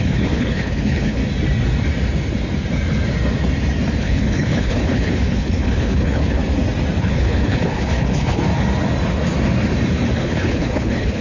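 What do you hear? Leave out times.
Mixed freight train of hopper, gondola and tank cars rolling past: a steady, loud rumble of steel wheels on rail, with a few clicks and a faint thin high whine.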